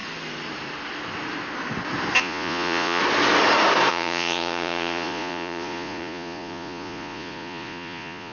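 An antique sedan drives past: its engine and tyre noise grow as it approaches, peak as it passes close about three and a half seconds in, then its steady engine hum fades as it drives away. A single sharp click comes just before the pass.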